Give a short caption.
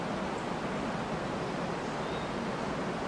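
Wide, low river waterfall: water rushing steadily over the ledge and churning below it.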